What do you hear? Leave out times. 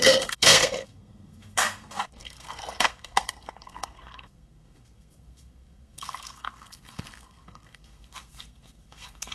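Kitchen handling sounds while an iced latte is assembled in a plastic tumbler.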